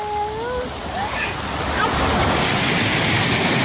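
Small waves washing and breaking on a sandy beach, growing louder. A brief whistle-like tone sounds in the first second.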